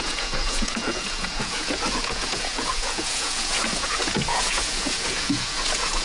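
Dogs close by making short, scattered noises, a string of brief sounds with small rising pitch sweeps and clicks.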